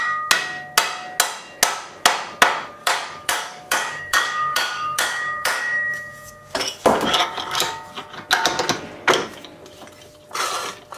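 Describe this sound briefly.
Ball-peen hammer striking sheet metal clamped in a heavy bench vise, beating it over into a 90-degree bend. The metal rings with each blow.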